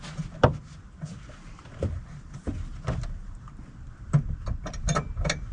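Scattered clicks, knocks and scrapes of hands working plastic clips and trim behind a 2015 Jeep Cherokee's headlight housing, with a quick run of sharper clicks near the end.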